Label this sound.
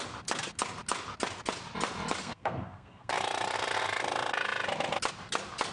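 nail gun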